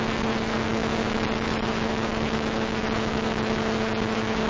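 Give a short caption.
Steady hiss with a constant low two-tone hum from the audio channel of an analog FPV video downlink, as recorded at the ground station.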